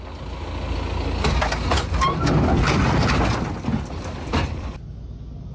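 A tractor engine runs under load, with a series of sharp metallic bangs and scrapes as a large bolted metal culvert is shoved off a flatbed trailer. The noise builds over the first seconds and cuts off suddenly about five seconds in.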